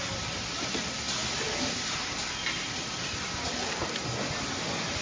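Plastic-sheet thermoforming line running: a steady hiss of air and machine noise, broken by sharp clicks and knocks about once a second.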